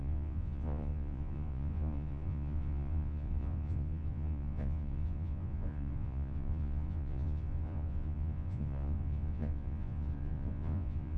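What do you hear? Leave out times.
NS Intercity train running, heard from inside the driver's cab: a steady low rumble of wheels on rail, with scattered clicks throughout.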